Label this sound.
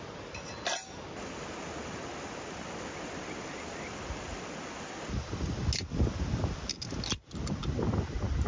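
camping gear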